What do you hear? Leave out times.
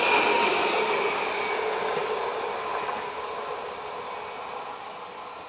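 PKP Intercity ED160 (Stadler FLIRT) electric multiple unit passing close by.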